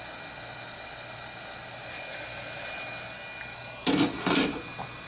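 Heat gun blowing steadily while shrinking heat-shrink tubing over a freshly soldered wire joint. Two loud knocks come about four seconds in, then a sharp click, and the blowing stops at the end.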